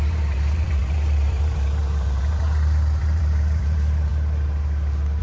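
A car driving along the road: a steady, low rumble of engine and road noise.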